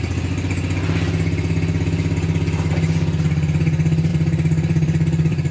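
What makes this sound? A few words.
ATV engine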